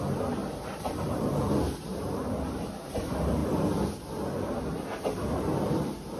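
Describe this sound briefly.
Hot water extraction carpet-cleaning wand sucking water and air through the carpet pile.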